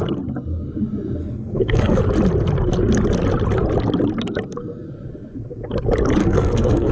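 Scuba diver's exhaled bubbles rushing out of the regulator underwater, a bubbling crackle that comes in bursts of a couple of seconds with quieter pauses between breaths.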